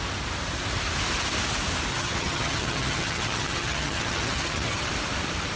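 Strong wind blowing, rumbling on the microphone, with a steady rushing hiss that grows louder about half a second in.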